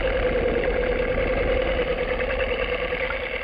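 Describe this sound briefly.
A boat's engine heard underwater.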